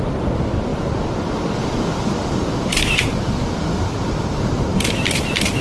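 Camera shutter clicks: two about two and a half seconds in, then four in quick succession near the end. They sound over a steady rush of wind and surf.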